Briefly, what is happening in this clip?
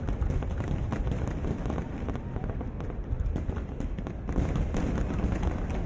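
Aerial firework shells bursting in a continuous barrage, many booms overlapping with sharper bangs.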